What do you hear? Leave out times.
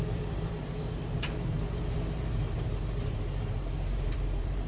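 Truck-trial truck's engine running under load, heard from inside the cab while it drives off-road, with a few sharp knocks and rattles from the cab.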